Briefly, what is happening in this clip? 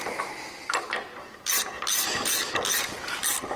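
Hand ratchet wrench clicking in quick runs as nuts are run down onto the bolts in a steel truck frame rail.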